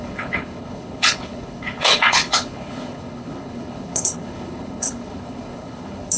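Computer keyboard keystrokes, one and then a quick run of about four, followed by three sharp computer-mouse clicks roughly a second apart.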